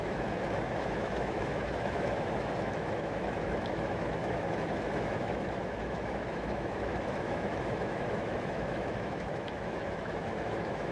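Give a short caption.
Rain falling steadily onto glass.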